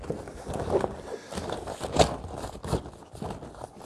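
Rustling and crinkling of the deflated Intex Explorer K2 kayak's vinyl hull as it is folded over and pressed flat by hand, irregular scrapes and crackles, with one louder sharp knock about two seconds in.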